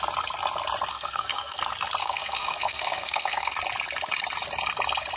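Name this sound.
trickling water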